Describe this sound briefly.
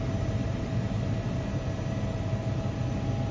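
Helicopter cabin noise in flight: a steady low engine and rotor drone with a constant whine over it, unchanging throughout.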